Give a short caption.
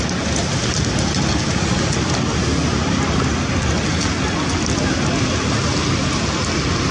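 Macaques splashing as they wade and play in shallow water, over a steady rushing background noise.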